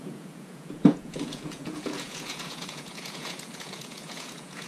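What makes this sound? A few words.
plastic bag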